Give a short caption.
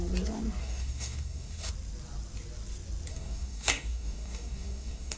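Cardboard tuck box of a Bicycle playing-card deck being handled and opened: scattered light clicks and taps of card and cardboard.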